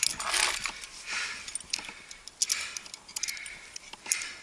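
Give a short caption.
Climbing hardware, carabiners and cams, clinking and jangling in many short irregular rattles as the protection is cleaned from the crack and racked.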